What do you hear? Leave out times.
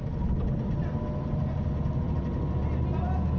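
Inside a MAN 18.310 HOCL-NL city bus with a compressed-natural-gas engine and an automatic gearbox.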